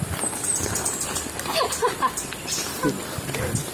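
Footsteps on a stony dirt path: scattered, uneven steps, with faint voices in the distance.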